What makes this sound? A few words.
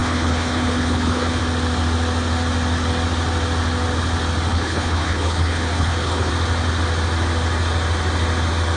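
truck engine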